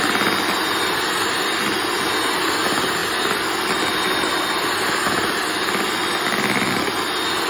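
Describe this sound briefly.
Kenwood electric hand mixer running steadily, its wire beaters whipping a thick cream mixture in a plastic bowl, with a steady motor whine.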